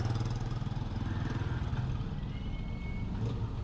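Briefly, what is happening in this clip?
Busy street traffic: motor vehicles passing one after another over a steady engine rumble.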